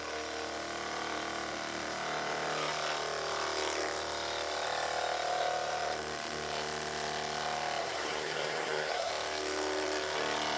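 Cordless battery-powered pressure washer running continuously, its pump motor giving a steady buzzing whine while the water jet sprays against a car's hood.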